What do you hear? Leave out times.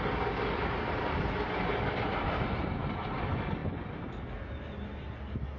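Steady outdoor city background with a low rumble.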